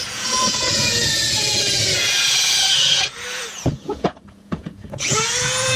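Handheld rotary tool cutting into a black plastic enclosure, its high whine sagging in pitch under load. It cuts off about three seconds in, a few knocks follow as the tool is handled, and it spins back up with a rising whine near the end.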